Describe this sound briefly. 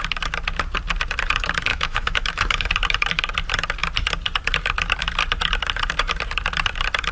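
Steady, continuous typing at a normal pace on an Archon AK87 hot-swap mechanical keyboard fitted with unlubricated Everglide Red 67g linear switches with switch films and Leopold white PBT keycaps: a dense, even stream of key clacks.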